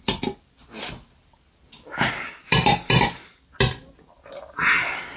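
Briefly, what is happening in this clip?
A metal table knife and spoon clinking and scraping against a ceramic plate as food is cut and scooped, with sharp irregular clinks, and softer chewing sounds in between.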